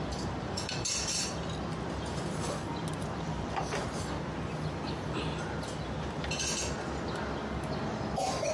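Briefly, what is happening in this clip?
Scattered light clinks and clicks over a steady low hum.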